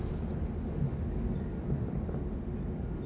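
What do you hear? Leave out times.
Cabin noise inside a moving Taiwan Railway EMU700-series electric local train (EMU729+EMU730): a steady rumble of wheels on rails at running speed, with a faint steady high-pitched whine.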